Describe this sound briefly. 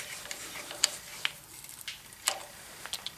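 Hand-cranked speed wrench running the water pump bolts into a Chevy 350 small-block, a string of irregular light clicks and ticks.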